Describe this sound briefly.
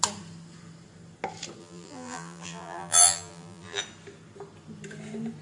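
Kitchenware clinking and knocking a few times, sharp and brief.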